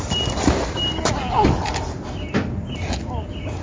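Scattered knocks and clunks of gloved hands taking hold of a steel-framed wooden gate, with two short high beeps in the first second or so.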